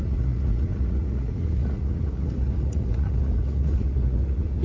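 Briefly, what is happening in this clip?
Steady low rumble of road and engine noise heard from inside the cabin of an old Nissan car driving along.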